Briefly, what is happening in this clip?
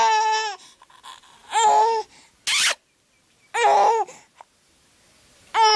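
A toddler of about a year and a half making short, high-pitched babbling calls, about five in all.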